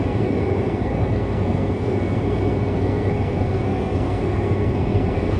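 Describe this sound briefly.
New York City subway train running.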